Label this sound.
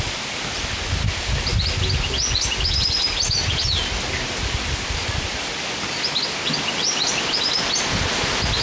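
bird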